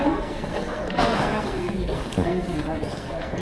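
Indistinct voices of people talking in a large lobby, with footsteps on a hard floor.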